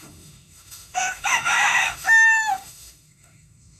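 A rooster crowing once, starting about a second in: a rough, broken opening followed by a long held note that dips slightly at the end.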